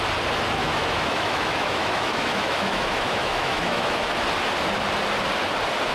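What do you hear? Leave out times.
Waterfall plunging over a rock ledge: a steady, even rush of falling water.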